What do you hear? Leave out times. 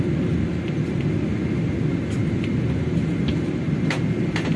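Steady low rumble of a Boeing 777 taxiing, heard inside the passenger cabin.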